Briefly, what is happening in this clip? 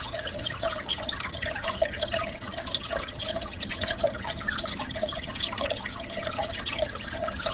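Aquarium water trickling and bubbling steadily.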